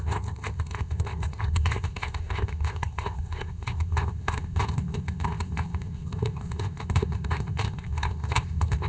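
Quick, irregular small metallic clicks and taps of an 8 mm wrench working a coil-pack hold-down bolt loose, the bolt being backed out.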